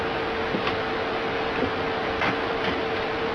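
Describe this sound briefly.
A few light taps of a fingertip on a tablet's touchscreen.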